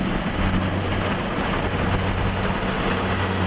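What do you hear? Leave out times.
Kubota DC-70 rice combine harvester working as it cuts and threshes rice: its diesel engine runs with a steady low hum under a broad, even mechanical noise from the machine.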